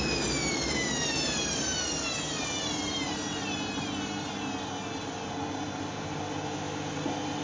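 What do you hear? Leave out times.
Candy Grand'O Vita front-loading washing machine winding down from a spin.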